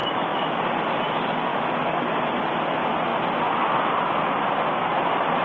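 Erupting volcano: a steady, even rushing noise with no separate bursts or bangs, from a recording of a different volcano's eruption.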